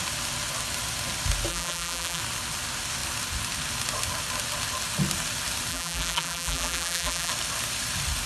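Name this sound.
frying food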